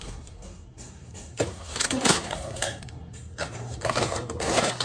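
Paper grocery bag and plastic packaging rustling as items are pulled out, in irregular bursts. It is quieter for about the first second and a half, then busier.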